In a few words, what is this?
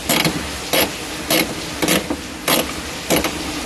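ratchet wrench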